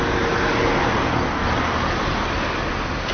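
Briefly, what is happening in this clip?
Road traffic noise: car engines and tyres on the street, a steady low rumble.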